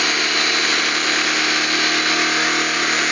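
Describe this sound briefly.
Wet tile saw with a 7-inch blade cutting through iron-bearing epidote rock: a steady motor whine with a high grinding hiss.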